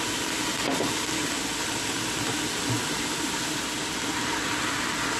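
Steady, even sizzling hiss of diced onions heating in a pan on the stove, with a single sharp tap of a metal spoon about half a second in.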